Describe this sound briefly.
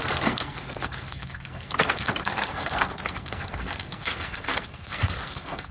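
Nylon fabric of a Napier truck bed tent and a sleeping bag rustling and crinkling as a person shifts around on the tent floor and lies down, with scattered sharp crinkles.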